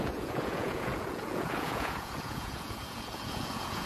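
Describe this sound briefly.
Wind buffeting the microphone on a moving two-wheeler, over the running engines and tyre noise of the motorcycles riding side by side on the road.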